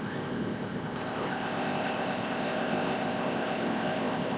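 Steady hum of popcorn-kitchen machinery: the motors of the popcorn tumblers and the stirring copper kettles running, with a few steady tones and no sharp events. It gets a little louder about one and a half seconds in.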